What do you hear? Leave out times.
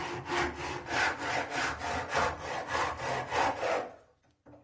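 Hand saw cutting across a wooden handle blank in quick, steady strokes, in two runs with a short break between.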